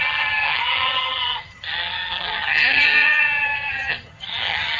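Long bleating calls in quick succession, each held for a second or two with a slight bend in pitch and only brief gaps between them.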